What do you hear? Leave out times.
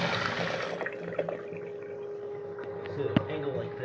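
Water rushing through a miniature clay toilet's concealed siphon jets and swirling down its bowl in two surges.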